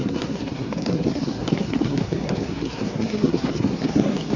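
Sacco dog cart rolling along a gravel track behind three trotting dogs: a steady crunching rumble of wheels on gravel with small irregular rattles and ticks.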